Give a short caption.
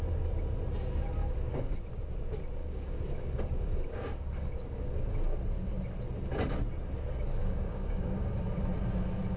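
Truck's diesel engine heard from inside the cab while driving, a steady low drone with road noise.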